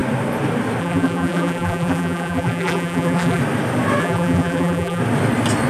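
A steady low hum with a faint hiss, and a few faint light clicks around the middle and near the end.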